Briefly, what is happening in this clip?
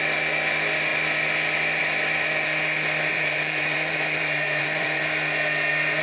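Electric grinder with a masonry blade, running under load as it cuts into brick and mortar.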